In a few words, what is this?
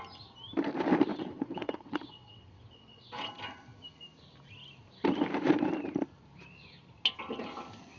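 grill tongs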